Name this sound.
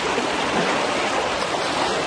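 ocean waves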